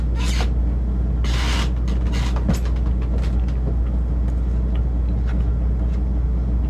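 Eating pizza: a few short rustles and clicks as a slice is pulled apart on a paper plate and chewed, over a steady low hum.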